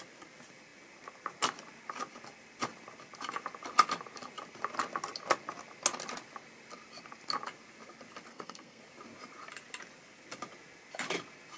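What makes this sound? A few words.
model train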